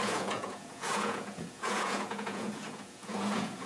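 A metal baking sheet set onto an oven rack with a loud clank, then three scraping, rattling slides as the tray and rack are pushed into the oven, and a sharp clack just before the end.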